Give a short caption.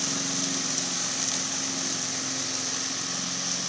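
Radio-controlled lawn mower running.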